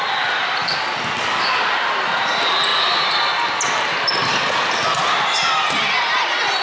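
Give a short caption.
Volleyball being played in a large hall: scattered sharp ball contacts and short sneaker squeaks over a steady, loud din of many voices from players and spectators.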